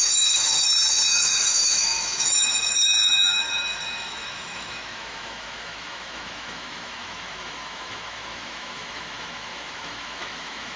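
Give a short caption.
Small altar bells ringing at the elevation of the host, marking the consecration.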